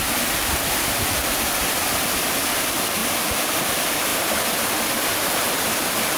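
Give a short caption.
Waterfall pouring down a rock face onto rocks and a pool: a steady rush of falling water.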